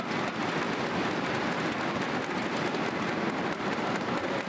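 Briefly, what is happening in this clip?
Crowd beating inflatable thunder sticks together: a loud, steady, dense clatter of many quick claps.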